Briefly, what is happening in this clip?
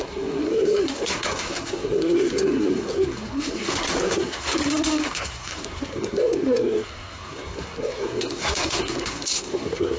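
Pouter pigeons cooing continuously, their low coos swelling and falling one after another. Several brief bursts of wing flapping cut across the cooing.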